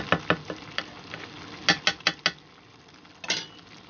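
Wooden spatula knocking and scraping against a cooking pot while stirring moringa leaves into a simmering coconut-milk vegetable stew. The knocks come as a few sharp clicks near the start, a quick run of four about one and a half seconds in, and one more near the end, over a low simmering hiss that grows fainter in the second half.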